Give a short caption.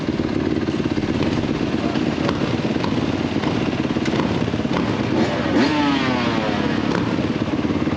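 Dirt bike engines running under way, with a steady engine note.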